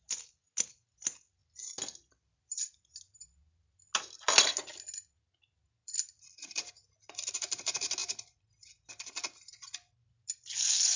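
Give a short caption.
Scattered clinks and knocks of kitchen utensils.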